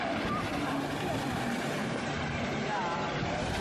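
Steady rush of water splashing in a large public fountain, with a crowd chattering around it.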